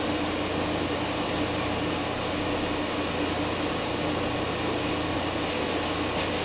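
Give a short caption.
A steady low hum and hiss of room noise.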